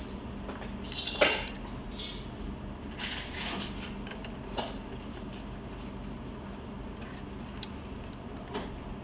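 Fingers handling an open-backed automatic wristwatch and its metal bracelet: a few faint scrapes and small clicks, scattered and irregular, over a steady low hum.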